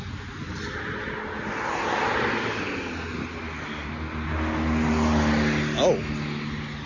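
A motor vehicle passing on the road: its tyre and road noise swells through the middle, and a low engine hum builds and holds in the second half.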